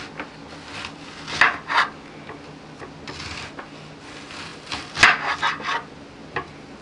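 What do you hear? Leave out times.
Chef's knife slicing a whole onion crosswise into rounds on a plastic cutting board.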